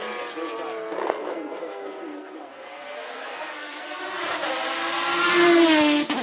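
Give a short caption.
Maserati MC12 Corsa's V12 engine at high revs under acceleration.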